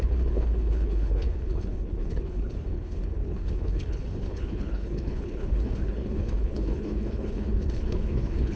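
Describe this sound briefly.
Off-road vehicle driving a rough dirt track: a steady low rumble of engine and tyres, with frequent small knocks and rattles from the bumps.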